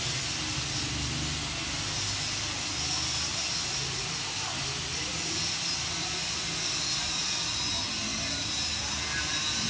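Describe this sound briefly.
A steady, even hiss that starts suddenly and holds unchanged.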